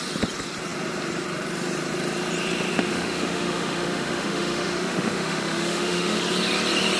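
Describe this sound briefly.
Go-kart engine running on track.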